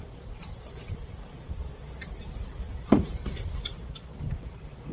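A person eating: chewing with faint clicks and taps of utensils against dishes, and one sharper clack about three seconds in.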